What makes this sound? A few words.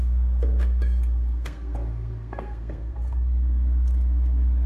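frying pan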